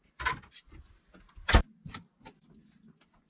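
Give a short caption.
A few scattered knocks and bumps of things being handled.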